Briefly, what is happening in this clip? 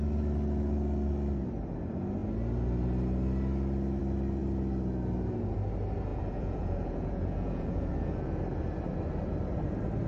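Off-road side-by-side buggy engine heard from on board while driving, under a steady rush of wind and road noise.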